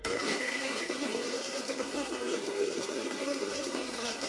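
Electric mixer grinder with a stainless steel jar switched on about a quarter second in, its motor then running steadily while it grinds food.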